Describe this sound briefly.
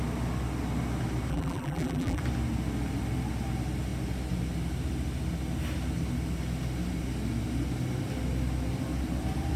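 Interior ride noise of a city transit bus under way: a steady low engine and road rumble.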